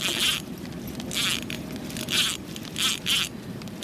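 Spinning reel being cranked in a series of short raspy bursts, winding in line on a fish that has just taken the bait.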